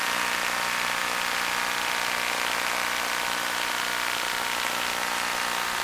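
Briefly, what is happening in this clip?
Electric motor and propeller of a radio-controlled FPV airplane running, with a whine that slides slowly down in pitch as the throttle is pulled back from high power for a descent.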